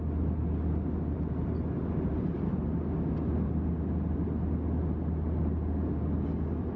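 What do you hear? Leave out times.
Steady cabin noise inside an Airbus A321 in flight: the even rush of engines and airflow over a low hum.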